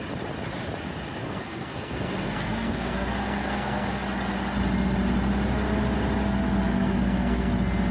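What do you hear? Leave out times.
Diesel engine of a Terex 220-ton mobile crane running steadily.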